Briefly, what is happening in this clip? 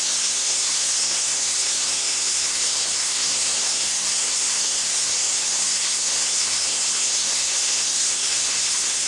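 Vibratory bowl feeder running: a steady, even hiss with no rhythm or separate knocks.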